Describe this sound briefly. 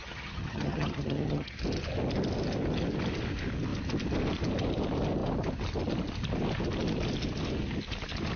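Ragley hardtail mountain bike clattering and rattling as it descends rough, rocky dirt singletrack at speed, its tyres rolling over stones and ruts, with steady wind rumble on the microphone.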